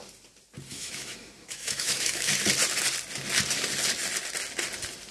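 Tissue paper packing crinkling and rustling as firecrackers are handled and lifted out of it, starting faintly and growing busier about half a second in.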